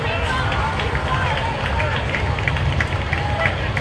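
Spectators chattering in a street crowd over a steady low drone from slow-moving parade trucks.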